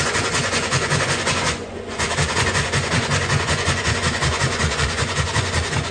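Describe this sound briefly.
A tomato being grated by hand on a metal box grater: quick, steady back-and-forth strokes.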